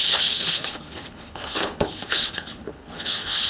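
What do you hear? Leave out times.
Origami paper being folded and creased by hand on a table: irregular rustling and crinkling, with several louder swishes of paper sliding and being pressed flat.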